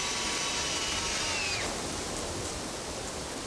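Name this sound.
power drill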